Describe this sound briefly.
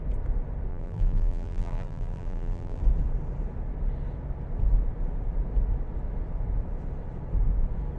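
A car driving along a highway, heard from inside the cabin: a steady low rumble of tyres and engine.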